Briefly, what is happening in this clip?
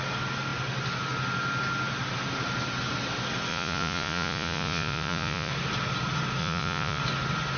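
Sawdust rotary drum dryer line running: a steady mechanical hum from its drive motors, drum and belt conveyor, with a thin steady whine above it.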